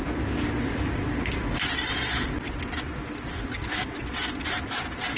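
Cordless drill/driver with a socket spinning the cylinder head nuts down onto a snowmobile's two-stroke engine. There is one short run about one and a half seconds in, then a string of short clicks and brief bursts.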